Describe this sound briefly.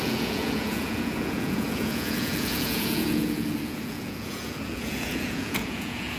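NSW TrainLink Xplorer diesel multiple unit pulling out past the platform.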